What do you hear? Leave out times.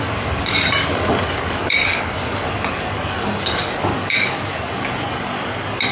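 Metal spoons clinking and scraping against plates while eating.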